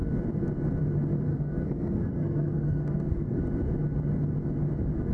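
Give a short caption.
Boeing 737-900ER cabin noise during taxi: the twin CFM56-7B turbofans running at low thrust.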